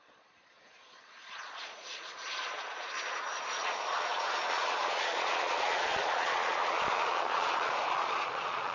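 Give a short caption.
Saab JAS 39 Gripen's single Volvo RM12 jet engine on landing approach, passing low and close. A thin high whine slides downward as it comes in.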